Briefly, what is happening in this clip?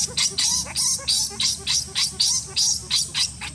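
Baby monkey crying in distress.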